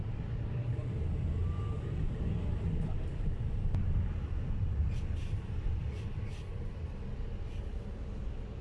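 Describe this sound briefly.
Inside a bus on the road: the steady low rumble of the engine and road noise, with faint rattles and snatches of voices now and then.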